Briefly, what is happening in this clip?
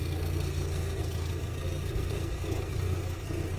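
VW 1.6-litre BSF petrol engine idling steadily through a decat exhaust with the catalytic converter removed, heard at the tailpipe.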